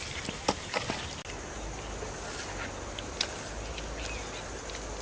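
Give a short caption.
Wet squelching and squishing of a hand mixing fish pieces into a thick spice marinade in a steel bowl.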